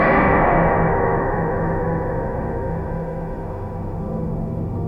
Soundscapes > Other
Text-AeoBert-Pad-04
strings, storm, swells, dischordant, wind